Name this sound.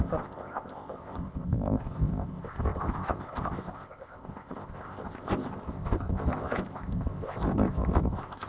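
outrigger canoe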